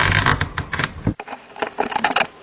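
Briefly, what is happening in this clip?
Zip ties being threaded through drilled holes in a plastic ATV fender: scraping and rustling of the plastic with many quick clicks.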